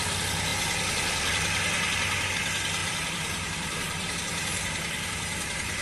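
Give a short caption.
Several diesel-electric freight locomotives pulling a loaded train under power.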